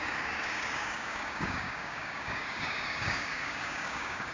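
Wind rushing over a phone's microphone: a steady noisy rush with two low buffeting gusts, about one and a half and three seconds in.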